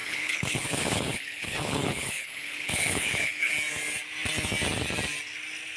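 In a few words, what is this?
angle grinder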